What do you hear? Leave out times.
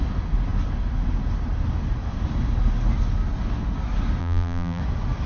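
Freight cars of a mixed manifest train rolling past: a steady, continuous rumble of steel wheels on rail.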